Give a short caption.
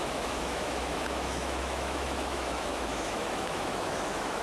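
Fast river water rushing over shallow rapids: a steady, even rush.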